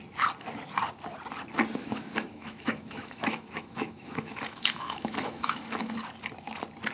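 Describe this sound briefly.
Close-miked chewing of a rasgulla, a soft syrup-soaked cheese ball: many irregular mouth smacks and clicks.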